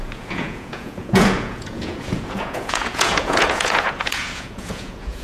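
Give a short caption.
Drawing paper rustling and rubbing as it is handled and laid out on a drawing table for a new comic page, with a few sharp knocks and clatters.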